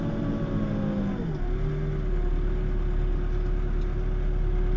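Backhoe's diesel engine running. About a second in, its pitch drops as it slows, then it holds steady at the lower speed.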